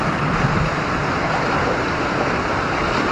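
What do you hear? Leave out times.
Hurricane storm surge churning and spilling over a wooden seawall railing: a steady, loud rush of surf and splashing water, with wind gusting on the microphone.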